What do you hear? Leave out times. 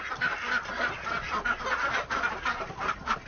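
Domestic ducks and chickens calling over each other, a steady din of quacking and clucking from a crowded coop.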